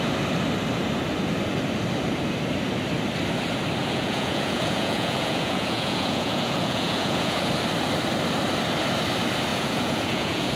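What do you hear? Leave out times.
Heavy ocean surf breaking and whitewater washing in over the shallows, a continuous rush of noise with wind buffeting the microphone. The sound changes abruptly a few times.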